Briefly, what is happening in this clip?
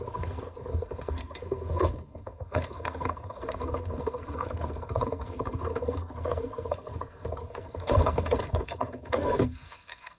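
Hand-cranked die-cutting and embossing machine being turned, its rollers pulling the plate sandwich of lace and dampened paper through with a steady grinding rumble and a few sharp clicks, embossing the lace pattern into the paper.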